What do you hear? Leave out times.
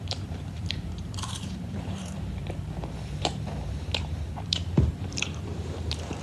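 Close-up crunching and chewing of a white chocolate KitKat wafer finger.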